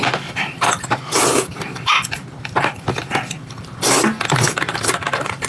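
Close-up eating sounds: a person biting and chewing food, with irregular crunches and smacks.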